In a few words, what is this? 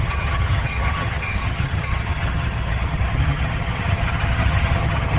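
freight train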